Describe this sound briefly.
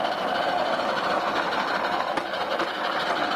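Maxitrak Alice Quarry Hunslet miniature live-steam locomotive running along the track at speed: a steady, fast mechanical clatter of the engine and its wheels on the rails.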